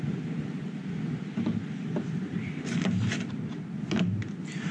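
Several light clicks and knocks of camp cooking gear and food containers being handled, over a steady low rumble.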